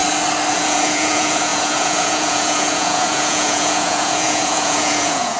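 Electric heat gun running steadily, a blowing rush with a fan hum, as it shrinks heat-shrink tubing onto a cable. It is switched off near the end and its hum drops and dies away.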